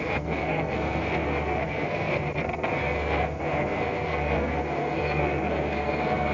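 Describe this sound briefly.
Diesel locomotive approaching and passing close by, its engine running with a low steady hum that grows gradually louder as it nears.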